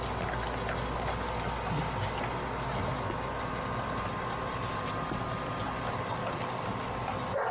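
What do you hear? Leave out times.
A pitbull-mix puppy chewing and gnawing a piece of raw pork, with scattered short crunches and clicks, over a steady hum.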